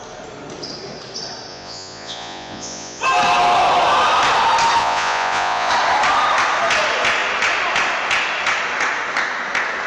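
Table tennis rally: the celluloid ball pings off the bats and table about twice a second. About three seconds in, the rally ends and loud shouting and clapping from the spectators break out, fading slowly.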